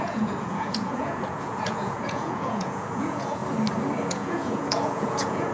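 A berry blue jelly bean being chewed with the mouth closed: quiet wet chewing with scattered sharp mouth clicks, about one a second, over low room noise.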